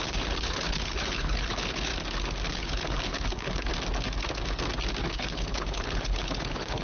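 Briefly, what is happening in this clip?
Heavy rain pelting the roof and windshield of a moving car, heard from inside the cabin: a steady, dense patter over the low rumble of the car and its tyres on the wet road.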